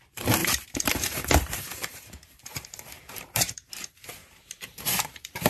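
A cardboard box being opened by hand: a utility knife slits the packing tape, the flaps are pulled back and the plastic snack pouches inside crinkle, in a run of irregular scrapes and rustles.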